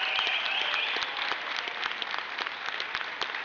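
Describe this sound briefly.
Audience clapping steadily.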